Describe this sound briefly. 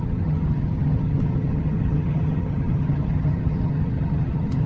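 Airbus A319 cabin noise on approach: a steady low rumble of engines and airflow heard from inside the cabin, with a faint hum that comes and goes.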